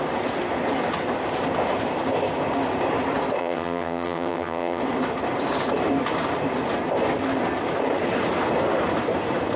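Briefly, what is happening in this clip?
A JR East 201 series electric commuter train running at speed, heard from the driver's cab.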